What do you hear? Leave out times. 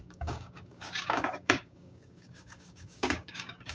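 Bristle dish brush scrubbing a wet, soapy countertop: stretches of fast back-and-forth scrubbing strokes, broken by a few sharp knocks.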